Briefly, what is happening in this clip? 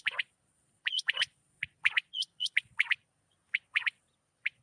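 Common quail calling over and over: short, sharp, high-pitched notes in quick runs of two or three.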